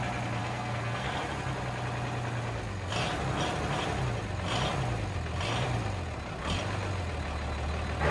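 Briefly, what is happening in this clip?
1971 Chevrolet C60 truck's six-cylinder diesel engine idling and being revved up and back down several times, with a few short sharp noises along the way.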